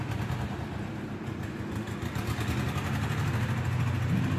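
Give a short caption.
A vehicle engine running steadily.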